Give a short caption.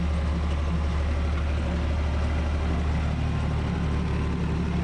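UTB 445 tractor's four-cylinder diesel engine running steadily, heard from inside the cab, as it drives a rotary tiller through the soil. The engine's deep hum holds even throughout.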